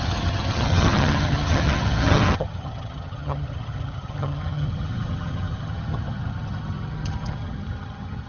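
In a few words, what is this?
car engine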